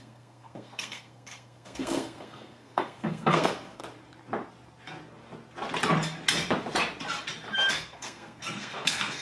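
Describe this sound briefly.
Tiger cub tearing apart a padded office chair.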